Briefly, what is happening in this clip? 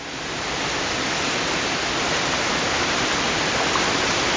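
Steady rushing water noise of an indoor swimming pool.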